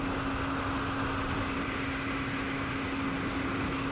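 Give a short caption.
Jet ski engine running at a steady, unchanging pitch under a constant rushing noise.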